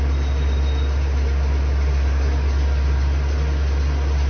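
Electric hair clipper running with a steady low hum as it cuts hair close to the microphone.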